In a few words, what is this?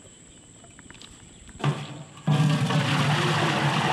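liquid pouring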